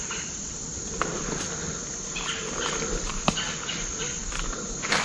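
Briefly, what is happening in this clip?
Steady, high-pitched drone of insects in summer woods.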